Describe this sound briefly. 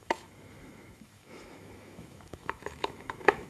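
Light, sharp clicks and taps from a small clear plastic cup of epoxy resin being handled and tipped while pouring. They come in two clusters.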